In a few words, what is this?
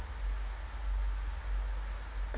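mouse and keyboard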